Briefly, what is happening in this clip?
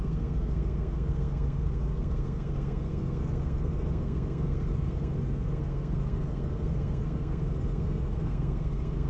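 Helicopter in flight: a steady, loud drone of engine and rotors with a constant low hum and a higher steady tone.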